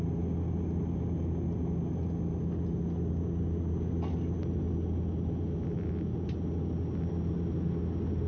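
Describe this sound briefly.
Steady cabin drone of a Dash 8 Q400's turboprops: a loud low propeller hum with evenly spaced overtones.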